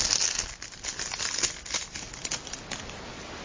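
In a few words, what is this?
fabric rustle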